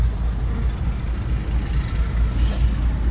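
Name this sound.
diesel locomotive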